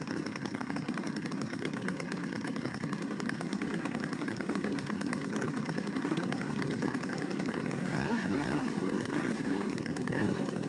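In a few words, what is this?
model airplane engine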